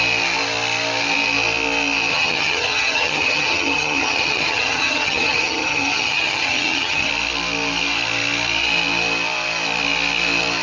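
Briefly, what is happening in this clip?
Handheld power sander running continuously against a bare steel car quarter panel, sanding the welded panel.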